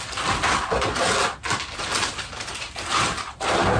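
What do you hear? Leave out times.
Clear plastic packaging bag crinkling and rustling as it is handled and pulled off a packed item.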